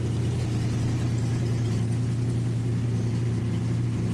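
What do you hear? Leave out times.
Oldsmobile 350 V8 with a changed cam running steadily on an engine run stand during break-in.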